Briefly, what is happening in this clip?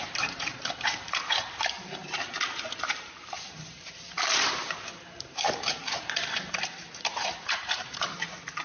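Giant panda chewing a bamboo shoot: a fast, irregular run of crunching clicks, with about five louder crunches spread through.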